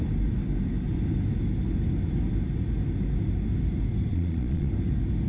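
Steady low cabin rumble of a Boeing 737-800 descending on approach, engine and airflow noise heard from inside the cabin, with a faint high whine on top.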